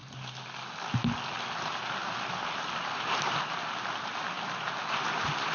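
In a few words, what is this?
applause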